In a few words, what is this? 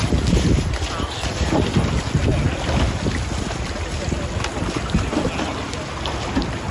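wind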